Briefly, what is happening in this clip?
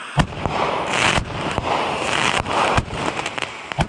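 A small 16-shot, half-inch-bore firework cake.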